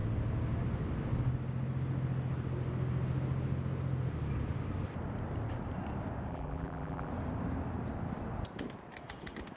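A steady low mechanical hum over background noise, strongest for the first four seconds and easing after, then a quick run of sharp clicks shortly before the end.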